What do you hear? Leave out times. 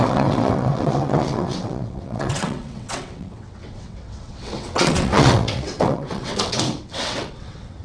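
Handling noises.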